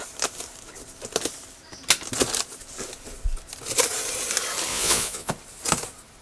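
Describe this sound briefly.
Plastic packaging and a cardboard box being handled while unboxing: rustling, crinkling and scattered clicks.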